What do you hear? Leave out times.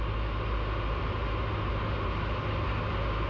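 Light aircraft's engine and propeller running steadily with airflow noise, heard from an onboard camera on the landing approach: a loud, even drone with a deep rumble.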